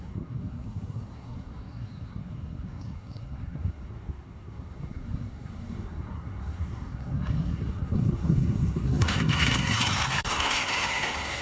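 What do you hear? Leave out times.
Twin electric ducted fans of a radio-controlled model cargo jet heard over a low rumble of wind on the microphone.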